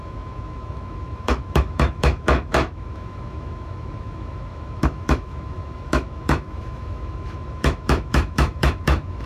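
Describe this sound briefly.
Small hammer tapping brass nails into pre-drilled pilot holes in a pine tray top: about two dozen sharp taps in short runs of two to six, with pauses between.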